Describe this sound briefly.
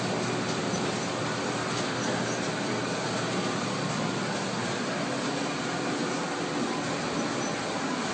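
Large-format poster printers and shop machinery running: a steady mechanical noise with a low hum underneath.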